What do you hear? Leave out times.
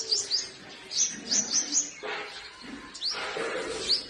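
Sunbird calling: runs of short, high chirps repeated again and again, with a lower wavering bird call also heard a few times.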